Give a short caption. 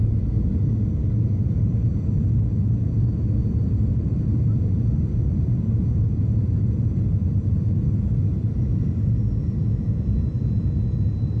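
Boeing 717's rear-mounted Rolls-Royce BR715 turbofans, heard from inside the cabin, in reverse thrust right after touchdown: a loud rumble with a high whine.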